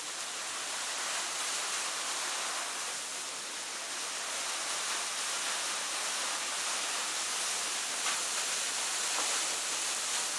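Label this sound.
waterfall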